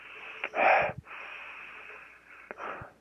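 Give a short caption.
Hard, wheezy breaths drawn through a cloth face mask with a HEPA vacuum-cleaner-bag filter insert, about six in a row.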